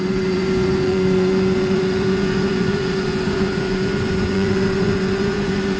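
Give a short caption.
Motorcycle riding, heard from the rider's camera.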